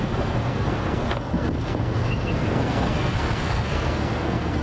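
Boat's outboard motor running steadily underway, with wind buffeting the microphone.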